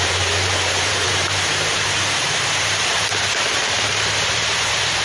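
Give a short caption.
Steady rushing of water pouring over the rim of a bell-mouth (morning-glory) dam spillway.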